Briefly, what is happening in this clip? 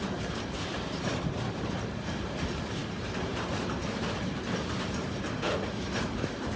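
Long freight train of container wagons rolling past, with a steady rumble and a constant run of wheel clicks.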